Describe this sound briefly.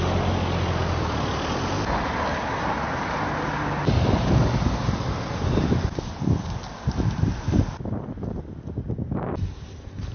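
Road traffic on a town street.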